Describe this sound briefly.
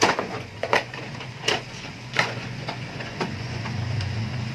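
Scissors cutting through a doll's box packaging.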